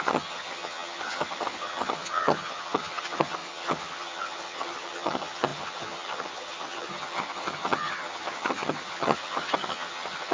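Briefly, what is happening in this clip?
Rain falling, with many irregular sharp drops. Frogs croak in short calls now and then, and a faint high whine comes and goes.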